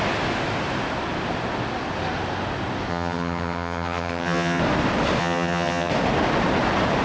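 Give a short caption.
Ocean surf: small waves breaking and washing up a sandy beach in a steady rush.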